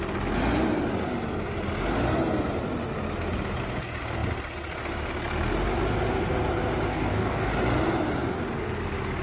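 Caterpillar C15 diesel engine of a 2007 Peterbilt 386 running, with its pitch wavering up and down every second or so.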